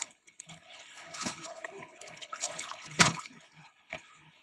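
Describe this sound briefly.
Raw goat lungs and offal being washed by hand in a steel bowl of water: irregular bursts of splashing and sloshing.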